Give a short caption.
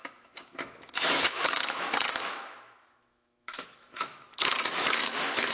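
DeWalt XR cordless impact wrench hammering nuts onto a billet radius rod plate. It runs in about six short bursts of rapid hammering, each fading out as the trigger is let go.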